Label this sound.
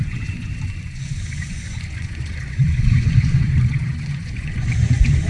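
scuba bubbles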